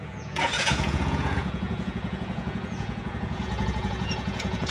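Bajaj CT 110 motorcycle's single-cylinder four-stroke engine being started: it catches suddenly about half a second in and settles into an even, rhythmic idle.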